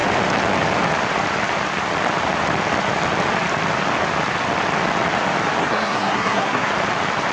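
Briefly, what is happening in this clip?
Heavy rain falling steadily, an even hiss of drops with no break.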